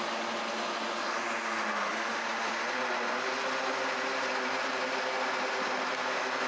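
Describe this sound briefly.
Countertop blender motor running steadily at speed, blending a full jar of cornmeal cake batter.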